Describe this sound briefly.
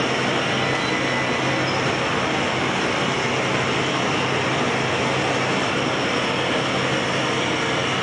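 A few clinks of metal tools.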